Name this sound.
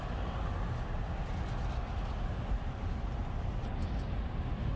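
car interior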